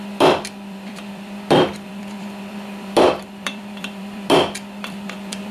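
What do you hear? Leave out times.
Hammer striking a screwdriver used as a drift against a three-jaw lathe chuck, driving out a stuck part that has just started to move.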